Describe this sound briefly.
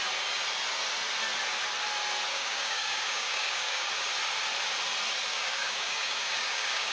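Corded electric Stihl chainsaw running steadily while its chain cuts into a wooden log.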